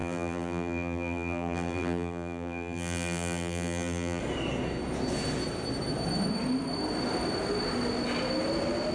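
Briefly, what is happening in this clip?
Budapest Metro Line 4 Alstom Metropolis train pulling out of the station.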